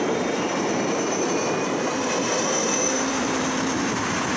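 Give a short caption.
Siemens Combino low-floor tram heard from inside, pulling away from a stop.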